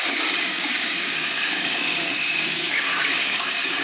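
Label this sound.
drill mixer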